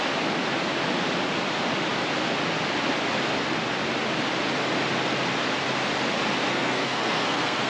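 Rushing water of a fast-flowing river, a steady, even rush with no change.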